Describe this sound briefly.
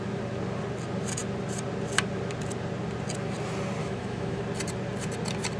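Light clicks and taps from handling an aluminium soda can, a tape measure and a marker, scattered and irregular.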